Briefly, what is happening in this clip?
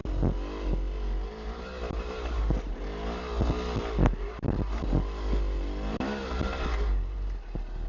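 Yamaha YZ250 two-stroke single-cylinder dirt bike engine revving up and down while riding a rough trail, with frequent knocks and rattles from the bike over the ground. Low wind rumble on the helmet-mounted microphone underneath.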